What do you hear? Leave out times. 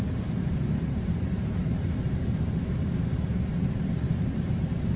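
Steady low rumbling noise that doesn't change.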